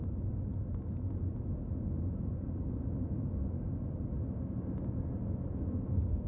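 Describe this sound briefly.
Road noise inside a moving car's cabin.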